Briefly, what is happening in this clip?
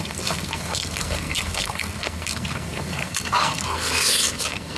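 Close-miked eating sounds: mouthfuls of bibimbap being chewed with many small wet mouth clicks, and a wooden spoon scraping rice on an iron cauldron lid, over a steady low hum.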